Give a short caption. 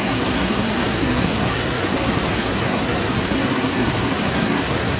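Water pouring over a low stone weir in a stream, a steady loud rushing splash.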